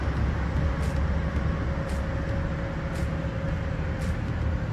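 Steady low rumble of distant highway traffic, with a faint steady hum over it and a faint high tick about once a second.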